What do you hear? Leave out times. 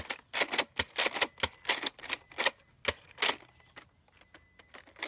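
Plastic clicks and clacks from a Nerf Alpha Trooper CS-12 blaster and its 25-dart magazine being handled during a magazine swap.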